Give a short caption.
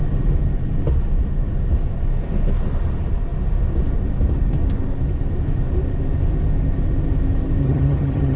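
A bus running along the road, heard from inside the cabin: a loud, steady low rumble of engine and road noise with a few brief knocks.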